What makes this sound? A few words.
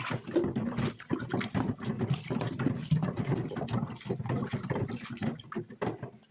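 tap water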